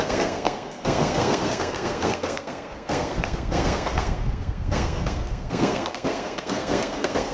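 Firecrackers going off in a dense, continuous crackle of bangs, swelling into louder bursts every second or so.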